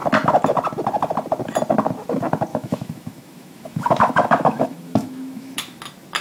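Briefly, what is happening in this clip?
A baby's voice.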